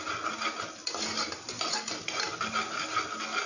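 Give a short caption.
Steel ladle stirring and scraping a thick ground masala paste in a pressure cooker pot, in repeated strokes with short pauses, over a light sizzle as the paste fries in oil to cook off its raw smell.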